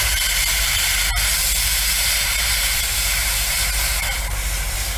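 Airbrush spraying a coat of track-dirt weathering paint onto a model wagon: a steady hiss of air and paint.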